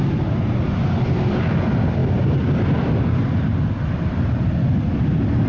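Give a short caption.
Boeing 737 twin jet engines at takeoff thrust during the takeoff roll on a wet runway, loud and steady.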